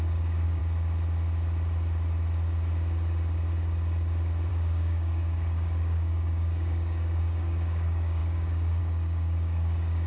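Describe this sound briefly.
Cessna 172 Skyhawk's piston engine and propeller running steadily in flight, heard loud from inside the cabin as an unbroken drone with a strong low hum.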